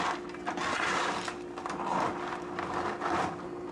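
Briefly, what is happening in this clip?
Wooden spatula turning and tossing crisp fried murukku sticks coated in jaggery syrup in a metal baking tray, spreading the syrup evenly. It makes repeated crunchy rustling and scraping.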